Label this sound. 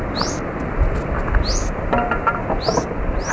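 bird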